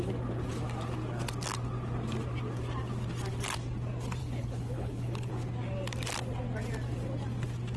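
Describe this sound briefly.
Paper pull-tab tickets being torn open and handled by hand: a dozen or so short, sharp paper snaps at irregular intervals, with rustling in between, over a steady low hum.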